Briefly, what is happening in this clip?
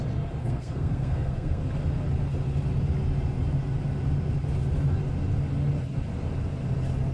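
Engine and road noise of a moving road vehicle, heard from inside it: a steady low hum that holds its pitch, with a few faint clicks.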